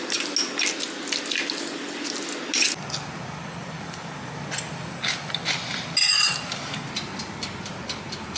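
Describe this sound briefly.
Metal spoon clinking and scraping against a ceramic bowl and plates, a scatter of light, irregular clinks and knocks over a faint steady hum.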